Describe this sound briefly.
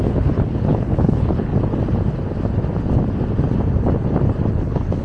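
Road and engine noise of a vehicle driving, heard from inside: a steady rumble with tyre hiss.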